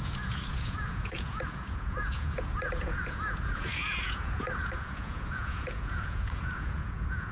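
Birds calling, a string of short chirp-like calls repeated every fraction of a second, over a steady low rumble, with scattered sharp clicks.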